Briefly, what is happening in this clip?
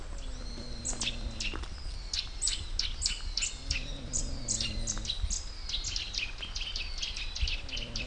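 Many small birds chirping and calling at once, quick overlapping chirps and short whistles, over a steady low rumble.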